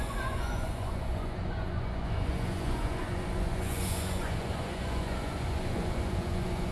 Shandao Temple Station, Taipei - Soundwalk
from Shandao Temple Station, to Taipei Main Station, Sony PCM D50 + Soundman OKM II, Best with Headphone( SoundMap20130616- 6)